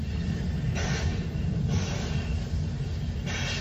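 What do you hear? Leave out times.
Steam locomotive working slowly.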